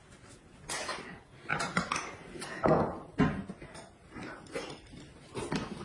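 Eating at the table: irregular slurps and sips from spoons, with light clinks of utensils against dishes and a cup, a sound every second or so.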